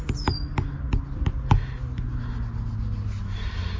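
A flying insect buzzing steadily, with scattered light clicks and taps throughout and a short high bird chirp in the first second.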